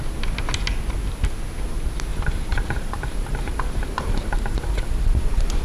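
Light, irregular clicks and taps of small metal parts handled by fingers as the displacement lubricator cap is put back on a model live-steam traction engine.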